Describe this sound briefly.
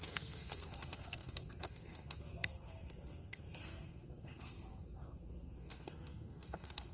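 Small clicks and rustles of a nylon gill net and live fish being handled over a basin of water.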